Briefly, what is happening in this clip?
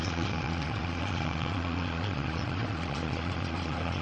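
Tractor engine running steadily at a constant speed, a low even drone.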